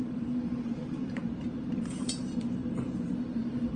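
A few light metallic clinks from an aluminium cylinder head and metal tools being handled, over a steady low hum.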